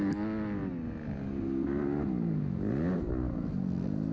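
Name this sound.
dirt bike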